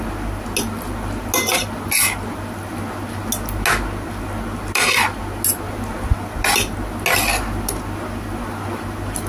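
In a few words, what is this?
cutlery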